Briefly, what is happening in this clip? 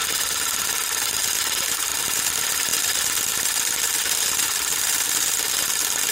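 Small 8mm movie film projector running, a faint, fast, even clatter of the film transport over a steady hiss.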